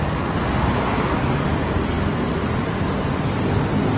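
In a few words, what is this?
road traffic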